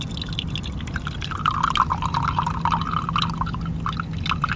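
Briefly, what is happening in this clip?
Pomegranate juice trickling and dripping into a small bowl as a halved pomegranate is squeezed by hand, with crackling from the squeezed seeds and rind.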